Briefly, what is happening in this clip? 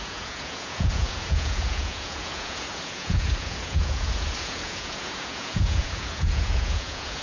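Steady heavy rain, with a slow, deep heartbeat over it.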